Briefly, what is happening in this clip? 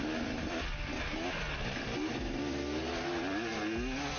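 Motocross bike engine revving, its pitch rising and falling again and again as the rider works the throttle through the gears.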